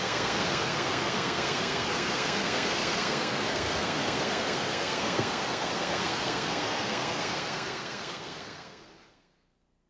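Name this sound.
surf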